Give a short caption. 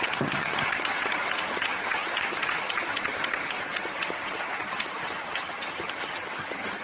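Audience applauding at the close of a talk.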